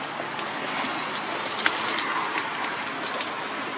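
Leaves and twigs rustling and crackling as someone moves through forest undergrowth, with a few sharp snaps, the loudest about two seconds in.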